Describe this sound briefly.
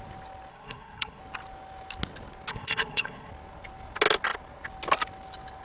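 Steel toe clamps and their hardware clinking and clicking against the rotary table as they are set in place to clamp a workpiece down: irregular metal knocks.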